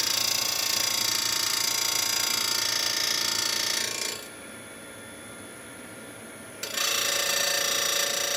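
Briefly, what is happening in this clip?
Automatic saw-blade sharpening machine grinding gang saw blade teeth dry, without coolant.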